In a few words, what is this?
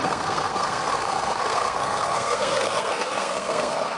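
skateboard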